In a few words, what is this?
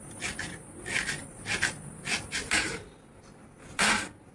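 knife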